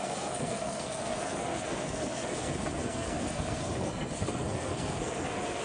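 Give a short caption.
Jet engine ground start cart running loud and steady, a constant whine over a broad rush of air noise, as it spools up the jet car's turbine for a start.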